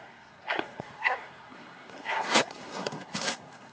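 A dog barking several times, sharp and loud, over a low background of outdoor crowd noise.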